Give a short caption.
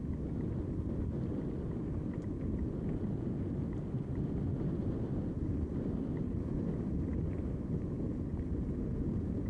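Steady low rumble of wind buffeting an action camera's microphone, mixed with the sound of bicycle tyres rolling over a gravel track.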